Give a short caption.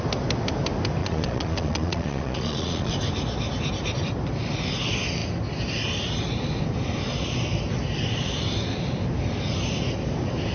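Scratching and rubbing on sand.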